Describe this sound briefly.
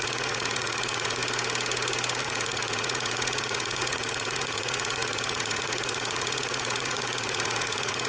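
8mm film projector running steadily: the motor whirs while the film clatters and clicks quickly and evenly through the mechanism.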